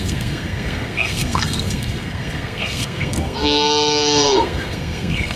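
A cow mooing once, a single call about a second long starting about three seconds in, pitch dipping as it ends. Under it, faint wet squelching from a stick and hand working a muddy, water-filled hole.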